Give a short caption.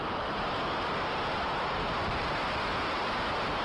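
Loud, steady rush of airflow over the onboard camera's microphone of an RC slope glider in flight.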